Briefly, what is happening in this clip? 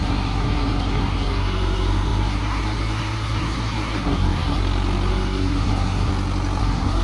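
Mahindra Arjun Novo 605 DI 4WD tractor's diesel engine working under heavy load as it drags a loaded trolley through deep mud. Its low, steady note swells louder in several stretches.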